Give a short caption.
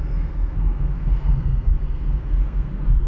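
Low, steady rumble of a car driving on city streets: road and engine noise.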